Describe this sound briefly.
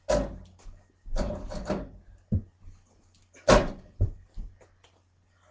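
A small ball striking an over-the-door mini basketball hoop's backboard and the wooden closet doors it hangs on: about a dozen irregular knocks and thuds, three of them much louder with a rattle of the doors.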